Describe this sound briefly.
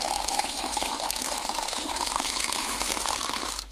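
Tea poured in a steady stream from a teapot into a glass, with a slowly rising note in the splash.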